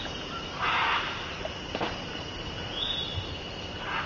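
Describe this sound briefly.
A steady high insect drone.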